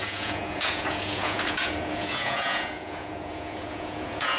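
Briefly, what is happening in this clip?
Electric arc welding on a steel-tube chair frame, running steadily over a low hum.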